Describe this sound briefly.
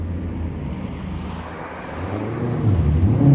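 High-performance car engines revving hard, the pitch sweeping up and dropping back in repeated blips.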